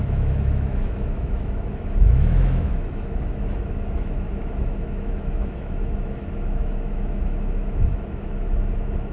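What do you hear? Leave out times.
Steady motor-vehicle noise: a low running drone with faint steady hum tones, swelling now and then.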